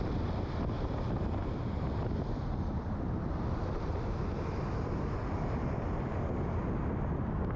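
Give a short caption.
Steady road and tyre noise of a vehicle travelling at freeway speed, with traffic running alongside.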